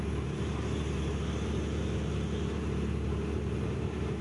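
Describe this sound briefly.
Steady running noise of a loaded twelve-wheel diesel truck on the move.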